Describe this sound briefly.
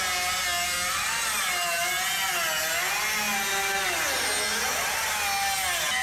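Air-powered cut-off wheel cutting through sheet steel, its pitch wavering as the disc bites into the metal and eases off.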